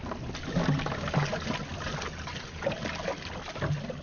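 Seawater dripping and splashing out of a cast net as a catch of live ballyhoo is shaken out into a bucket: a dense patter of small splashes and ticks. Near the end, water sloshes as the bucket is tipped into the boat's livewell.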